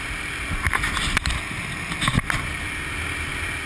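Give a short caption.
Riding noise on a Honda motorbike: a steady mix of engine and wind rushing past.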